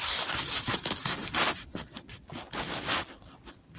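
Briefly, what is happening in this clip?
Scratching and rustling handling noise close to the microphone, as if it were being rubbed or covered.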